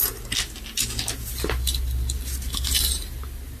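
Small plastic model-kit parts clicking and rattling against each other as they are handled and sorted, a few sharp clicks mostly in the first two seconds, over a faint low hum.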